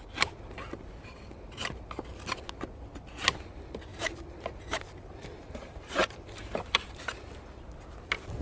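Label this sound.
clicks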